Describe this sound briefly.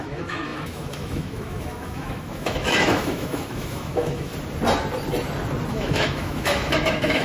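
Large wheeled bins rolling across a tiled floor: casters rumbling with several sharp knocks and clatters.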